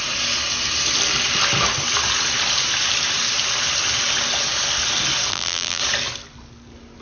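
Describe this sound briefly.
Bathroom sink faucet running steadily into the basin, with irregular splashes as a sponge is rinsed and squeezed under the stream.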